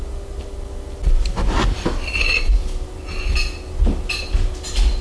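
Scraping, squeaky rubbing and low knocks of a glass bowl with a metal spoon and a wooden chair being moved as someone gets up from a table, starting about a second in.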